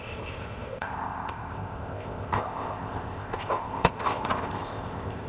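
Tennis ball knocks on an indoor court: a few separate sharp hits and bounces, the loudest about three and a half seconds in, over a steady low rumble with some faint voices.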